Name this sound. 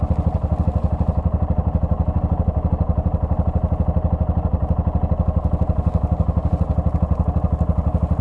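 motorcycle engine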